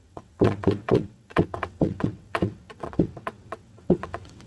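Dry-erase marker tapping and stroking on a whiteboard as words are written: a quick, irregular run of faint short knocks.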